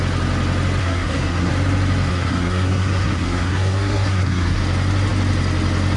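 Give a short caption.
Freshly rebuilt VMZ tractor engine idling steadily on a test stand after its overhaul.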